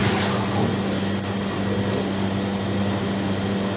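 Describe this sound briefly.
Steady hum of commercial kitchen machinery, the refrigeration units and ventilation running.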